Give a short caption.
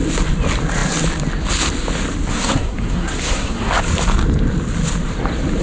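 Footsteps swishing through long, dry grass, an irregular run of rustles and brushes over a steady low rumble.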